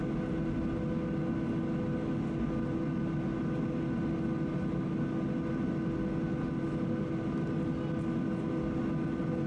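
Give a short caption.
Inside the cabin of a Boeing 737-800 over the wing, its CFM56-7B jet engines running at taxi power: a steady rumble with several steady whining tones on top, unchanging throughout.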